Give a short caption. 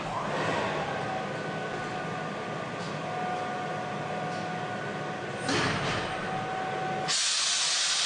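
Stationary tram motorcar 73 running.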